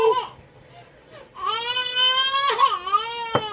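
A baby crying in two long, high-pitched wails. The first ends about half a second in, and the second, longer one runs from about one and a half to three and a half seconds in, its pitch falling at the end. The baby is fussing and grumpy.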